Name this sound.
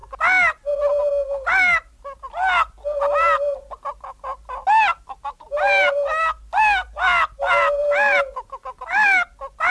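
chicken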